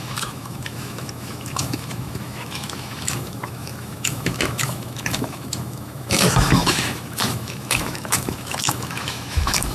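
Close-miked chewing and biting of tacos: a string of small clicks and mouth sounds, with a louder cluster about six and a half seconds in.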